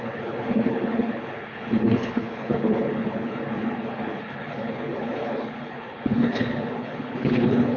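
Outdoor sound from an eyewitness phone video playing back: a steady rumble with a faint low hum, swelling briefly twice and growing louder near the end.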